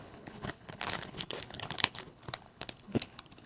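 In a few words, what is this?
plastic wrapping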